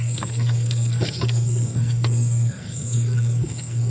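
Night insects trilling steadily at a high pitch over a low steady hum, with faint scattered rustles and ticks.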